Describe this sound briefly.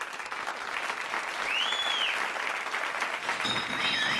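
Small club audience applauding.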